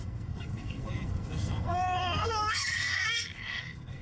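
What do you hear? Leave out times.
A baby's high-pitched squeals and whiny babbling, rising and falling, over the low rumble of road noise inside a moving car.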